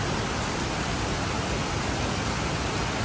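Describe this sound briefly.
Heavy rain pouring onto a paved city street, an even, unbroken hiss of downpour and splashing.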